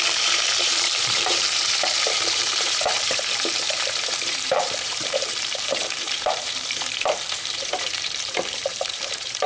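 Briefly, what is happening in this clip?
Chopped bitter gourd sizzling as it fries in a metal pot.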